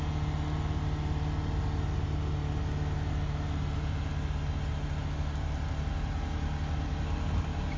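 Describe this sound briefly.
UTV engine and drivetrain running at an even speed, a steady low drone heard from inside the enclosed cab.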